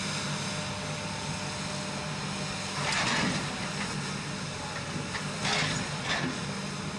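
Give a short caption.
Sennebogen 735 E-Series timber handler running steadily.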